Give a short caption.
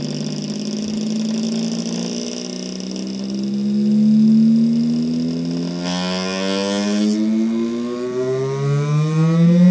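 Pioneer CK-3 boombox playing a cassette through its speaker.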